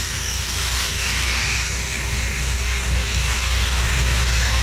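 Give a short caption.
Pressurized water from a Radiator Genie hose wand spraying into an ATV radiator's fins, a steady hiss of spray.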